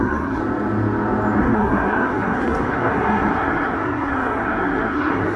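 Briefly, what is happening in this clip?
Large hammered gong sounding continuously: a dense, sustained wash of many overlapping tones, steady in level, with a low pulsing hum underneath.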